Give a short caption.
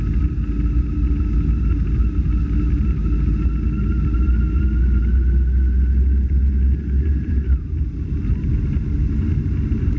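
Motorcycle engine running steadily while riding, heard from an onboard camera under a heavy low rumble of wind and road.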